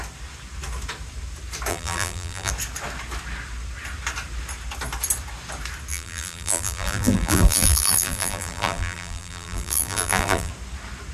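A newly installed door knob lockset being locked and tried with its key: scattered small clicks and rattles of the knob, lock and latch, with a loud cluster of metal clicking about seven and a half seconds in and a few more clicks near the end.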